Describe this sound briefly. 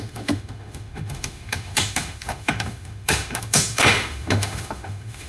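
Scattered clicks and knocks of pliers on a hose clamp while a rubber coolant hose is worked loose from a plastic coolant reservoir.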